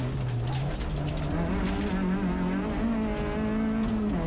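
Rally car engine heard from inside the cabin, pulling hard with its pitch climbing as the car accelerates. The pitch drops sharply near the end at a gear change.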